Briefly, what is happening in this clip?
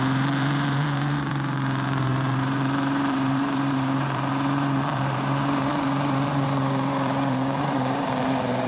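Semi truck's diesel engine running flat out while pulling a weight-transfer sled.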